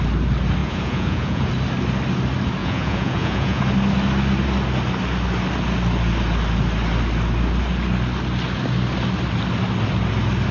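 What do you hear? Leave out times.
A small boat's motor running steadily as the boat moves through floodwater, its low note rising and falling slightly a few times, with water rushing past the hull and wind buffeting the microphone.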